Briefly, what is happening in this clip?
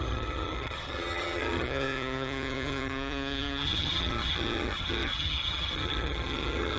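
Scooter engine under way.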